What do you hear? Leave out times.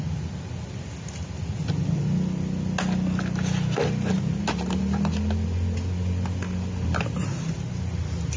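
Scattered small clicks and taps of plastic toy pieces being handled, over a steady low hum.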